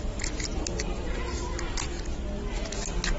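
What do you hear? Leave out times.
Small, sharp clicks and taps of the parts of a Sony compact camera's body being handled and pressed into place by hand, scattered irregularly.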